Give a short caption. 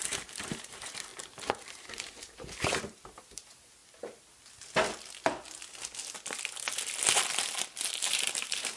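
Packaging crinkling and rustling as it is handled, with many small clicks and knocks.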